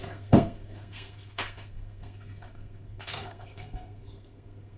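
Several short clinks and knocks of a drinking glass and kitchen things being handled on a countertop, the loudest about half a second in.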